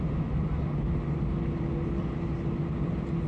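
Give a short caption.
Cabin noise of an Airbus A320-214 taxiing with its CFM56 engines running: a steady low rumble with a steady droning hum through it.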